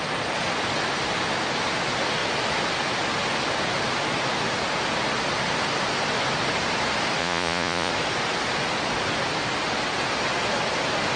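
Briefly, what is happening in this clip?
Heavy tropical downpour falling on a corrugated metal veranda roof and the garden beyond, a steady, even hiss that does not let up.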